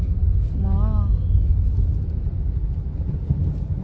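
Muddy floodwater rushing across a road, a steady low rushing noise, with a voice calling out briefly about a second in.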